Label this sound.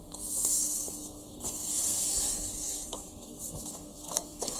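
paper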